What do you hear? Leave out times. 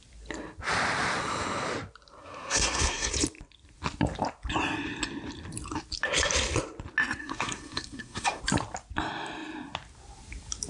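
Close-miked eating: a person crunching and chewing whole green chili kimchi peppers, with a few longer slurps of noodle soup from a spoon.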